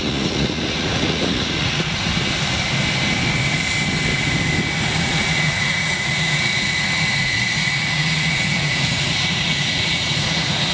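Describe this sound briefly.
Jet engines of an Airbus A320 airliner running at taxi power as it rolls close past: a steady loud rush.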